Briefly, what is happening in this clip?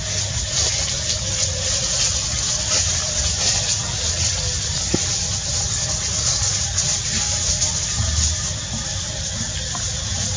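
Steady high-pitched hiss of outdoor background noise.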